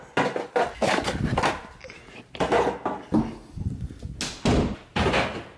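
Interior door being shoved shut and banged against, an irregular run of thuds and knocks, about two a second.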